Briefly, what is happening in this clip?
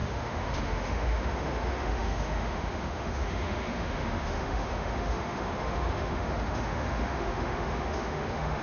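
Steady outdoor background of insects calling, over a constant low rumble.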